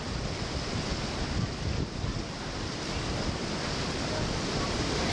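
Water gushing through the gate of an old canal lock and churning in the lock chamber, a steady rushing, with wind buffeting the microphone.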